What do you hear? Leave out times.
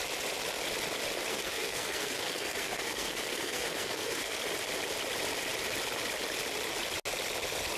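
Heavy, steady rain, made up of several stretches spliced together.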